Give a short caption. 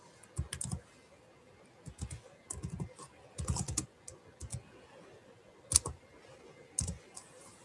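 Typing on a computer keyboard: faint, irregular keystrokes in short runs.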